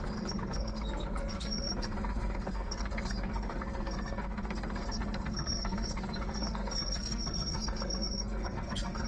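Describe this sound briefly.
Diesel engine of heavy earthmoving equipment running steadily, with a fast, even clatter over a low hum and a thin high whine.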